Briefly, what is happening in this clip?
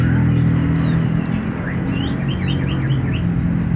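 Domestic canary chirping in short, high, sliding notes.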